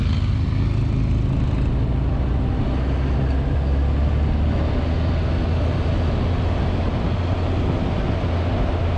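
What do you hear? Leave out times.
Motorcycle engine running steadily under way.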